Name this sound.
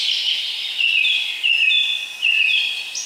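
songbird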